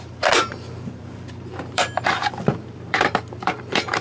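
Sharp hard-plastic clicks and knocks as a Black & Decker LDX120C drill's 20 V lithium battery pack is handled against the drill body and slid off and on. One click comes about half a second in, a few more around two seconds, then a quick run of clicks near the end.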